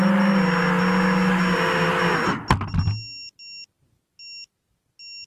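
FPV quadcopter motors and propellers whining, the pitch wavering with throttle, heard from the drone's own camera. It touches down with a few sharp knocks about two and a half seconds in and the motors stop; then short high beeps repeat about once every 0.8 seconds.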